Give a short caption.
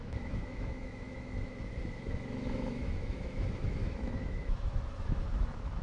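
Honda Africa Twin motorcycle being ridden along at a steady pace, a continuous low engine and road rumble.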